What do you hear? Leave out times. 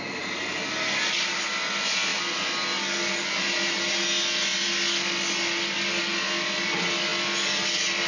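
Drum floor sander running with a steady motor whine.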